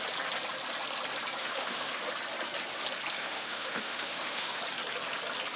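Water running steadily from a park drinking fountain.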